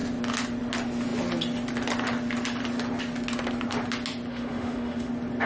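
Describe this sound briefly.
Foil candy pouches and bubble-wrap packing crinkling and crackling as they are unwrapped and handled, in many short irregular crackles, over a steady low hum.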